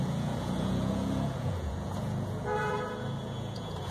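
Road traffic running past, with a vehicle horn tooting briefly nearly three seconds in.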